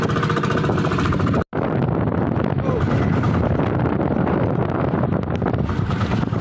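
Outrigger fishing boat's engine running steadily under way, mixed with wind buffeting the microphone and water rushing past the hull. The audio cuts out for an instant about one and a half seconds in.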